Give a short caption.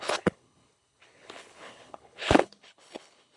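Rustles and scattered knocks of a camera being handled and set down on a carpeted floor, mixed with footsteps.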